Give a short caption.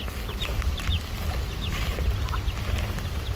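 Ducklings and goslings peeping: many short, high chirps scattered throughout, over a steady low rumble.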